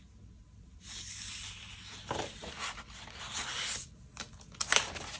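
Pages of a disc-bound Big Happy Planner being turned and handled: soft paper swishes and rustles, with a couple of louder brushes about two and a half and five seconds in.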